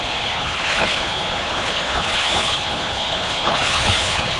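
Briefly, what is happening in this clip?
NZR Ww class 4-6-4T steam tank locomotive giving off a steady hiss of escaping steam as it moves slowly.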